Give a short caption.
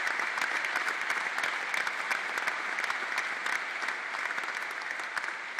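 A large audience applauding steadily.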